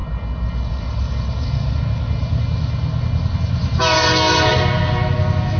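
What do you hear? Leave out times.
Diesel locomotives TR08 and 2053 of a TasRail freight train approaching and working uphill, their low engine drone growing steadily louder.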